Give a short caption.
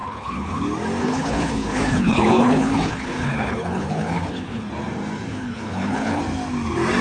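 GMC Sierra pickup doing burnout donuts.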